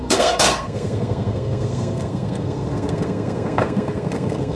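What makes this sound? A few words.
air compressor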